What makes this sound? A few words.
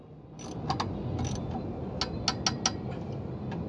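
ratchet wrench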